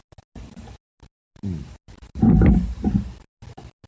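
A man drinking water, with faint small clicks of swallowing, then a loud vocal exclamation after the drink about two and a half seconds in.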